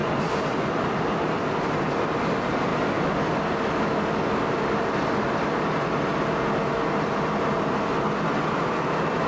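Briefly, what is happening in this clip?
New York City subway train running on the rails: a steady, loud rumble of wheels on track.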